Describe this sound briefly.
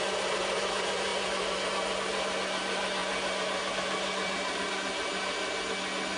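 NutriBullet personal blender running without a break, its cup pressed down onto the motor base, blending hemp-seed milk.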